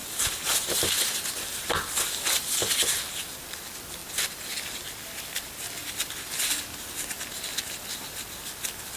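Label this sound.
gloved hands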